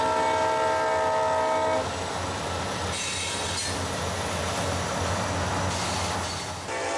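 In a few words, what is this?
train horn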